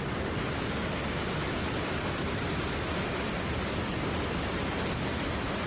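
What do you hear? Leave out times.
Muskoka River floodwater rushing steadily over Bracebridge Falls, a continuous even rush of whitewater at record flood level.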